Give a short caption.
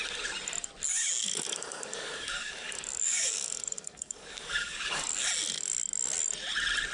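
Spinning reel being cranked under load.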